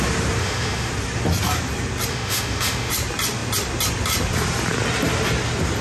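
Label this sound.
bench scraper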